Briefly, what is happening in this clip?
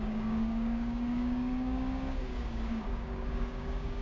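Honda CRX Del Sol VTi's 1.6-litre VTEC four-cylinder engine revving high under hard acceleration, heard from inside the cabin.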